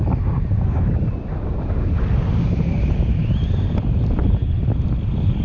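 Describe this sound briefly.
Wind from a paraglider in flight buffeting an action camera's microphone: a loud, steady, low rumbling rush, with a thin, wavering high whistle above it.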